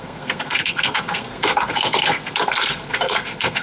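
Typing on a computer keyboard: irregular keystrokes, sparse at first and coming quicker from about one and a half seconds in.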